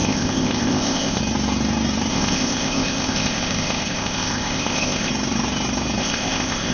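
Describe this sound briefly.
Truck-mounted down-the-hole (DTH) water well drilling rig running: the air-driven hammer pounds rapidly in the borehole while compressed air blows cuttings and dust out of the hole, over the steady running of the engine and compressor.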